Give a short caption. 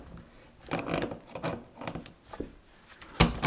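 Gloved hands working the braided stainless water supply line and turning its nut onto the dishwasher's brass inlet elbow: scattered clicks, rubs and light taps.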